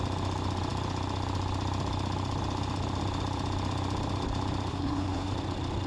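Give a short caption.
1969 Triumph T120 Bonneville's 650 cc parallel-twin engine running under way at a steady cruise.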